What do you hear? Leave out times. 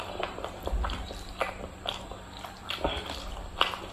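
Close-up eating sounds of a mouthful of rice and dal being chewed by hand-fed bites, with many small wet mouth clicks and smacks, and fingers squishing rice into the lentil curry on the plate.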